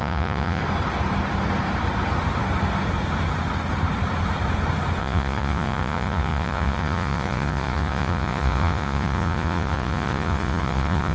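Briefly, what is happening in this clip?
Truck-mounted crane's engine running steadily under load, powering the boom as it holds a suspended truss.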